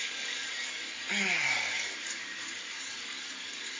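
Beer running from an auto-siphon tube out of a glass carboy into a toilet bowl in a steady splashing stream. About one and a half seconds in there is one brief, loud sound that falls in pitch.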